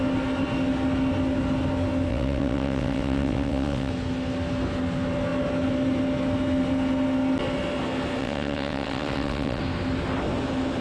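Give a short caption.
Mini jet boat's 1053cc Yamaha four-stroke engine and water jet running steadily at a constant pitch, with the rush of river water past the hull.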